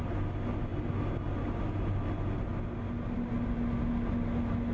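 Airbus A400M Atlas turboprop engines droning steadily, heard inside the cockpit in flight, with a steady low hum under a rushing noise.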